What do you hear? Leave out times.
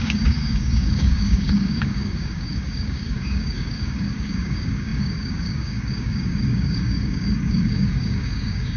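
Open-field ambience: an insect trilling steadily in a fast pulsing buzz, over a low wind rumble, with a few faint bird chirps.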